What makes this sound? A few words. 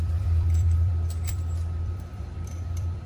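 bolts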